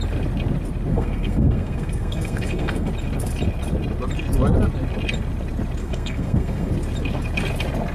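A Jeep driving slowly over a rutted dirt track: steady low engine and running-gear noise, with a couple of louder bumps or knocks, one under two seconds in and one about five seconds in.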